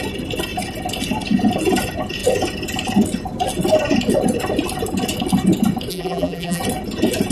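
Belt-driven rag-shredding machine running, tearing old cloth fed into its hopper into stuffing fibre. It makes a steady whir with an irregular churning beneath it.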